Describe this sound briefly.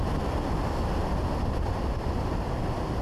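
Wind rushing over a helmet-mounted camera's microphone on a Honda Varadero motorcycle riding at road speed, with the bike's running noise underneath.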